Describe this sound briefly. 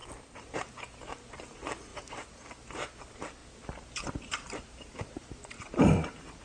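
Close-up eating sounds: crispy fried pork and cucumber being bitten and chewed.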